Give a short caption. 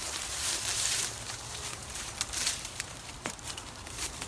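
Dry branches and leaves rustling and twigs cracking as a person pushes an arm into a brush thicket.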